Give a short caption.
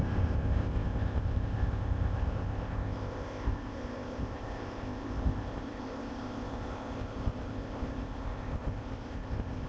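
Yamaha XT 660Z Ténéré's single-cylinder engine running steadily while the motorcycle is ridden.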